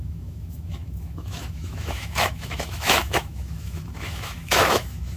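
Three short scraping, rustling handling noises, the last the loudest, over a steady low hum.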